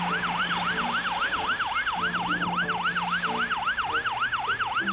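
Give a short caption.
Fire engine siren in fast yelp mode.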